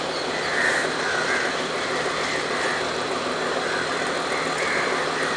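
Sri Lanka Railways Class S11 diesel power set running slowly round a curve: the steady running noise of the train and its coaches on the rails.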